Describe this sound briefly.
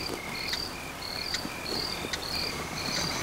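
A cricket chirping at night.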